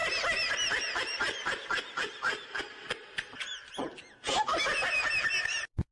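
High-pitched laughter in rapid, repeated bursts, cutting off about five and a half seconds in.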